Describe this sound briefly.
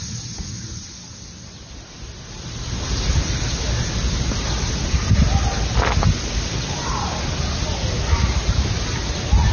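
A steady high-pitched hiss with a few faint clicks.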